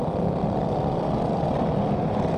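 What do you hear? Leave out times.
Engines of several racing riding lawn mowers running together as they lap a dirt track, a steady dense drone heard across a large indoor arena.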